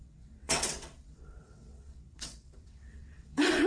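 Two short rustles of hair being handled with a rat-tail comb, about a second in and again halfway through, then a sharp voiced gasp near the end.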